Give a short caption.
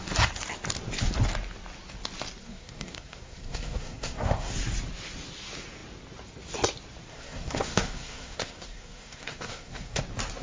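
Cat batting and pouncing on a small plastic spare-button bag on a fabric cover: irregular soft crinkles, taps and scuffles of paws.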